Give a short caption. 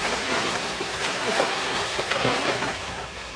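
Pool water splashing and churning as a swimmer's strokes pass close by, with small irregular splashes.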